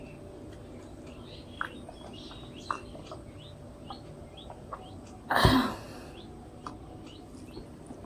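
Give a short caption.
Close-up eating by hand: wet mixing of rice in curry gravy and chewing, with many short clicks and chirps, which sound like small birds chirping in the background.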